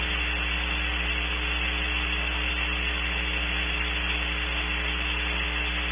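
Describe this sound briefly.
Steady electrical hum and hiss from a nest camera's audio feed, with a low mains hum, a few fixed tones and a thin high whine near the top of the hiss, unchanging throughout.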